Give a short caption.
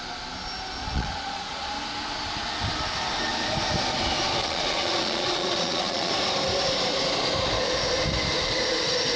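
An E217-series electric train accelerating away from the platform. Its motor whine rises steadily in pitch and grows louder, with low knocks from the wheels underneath.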